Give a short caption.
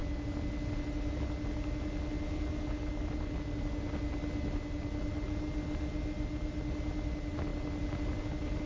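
Twin electric motors and propellers of a MyTwinDream FPV plane in cruise: a steady propeller hum held at constant throttle, over wind rushing past the onboard camera's microphone.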